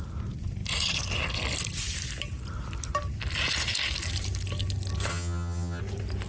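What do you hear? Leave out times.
Grapefruit juice sizzling on sugar in a hot cast iron pan, with scattered sharp pops. In the latter part a steadier hiss comes in as a wooden spoon stirs and scrapes the syrup against the pan.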